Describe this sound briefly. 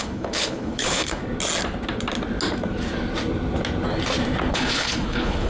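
A quarter-inch ratchet with a Torx bit on an extension, clicking in runs of short, sharp clicks as it backs out the screws holding a snowmobile's plastic hood.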